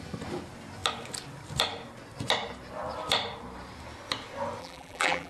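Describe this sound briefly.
Kitchen knife cutting firm peeled squash into cubes on a wooden cutting board.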